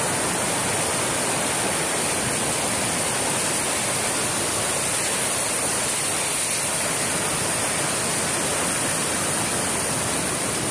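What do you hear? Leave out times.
Flooded mountain stream in spate, a steady loud rush of churning floodwater pouring over a road.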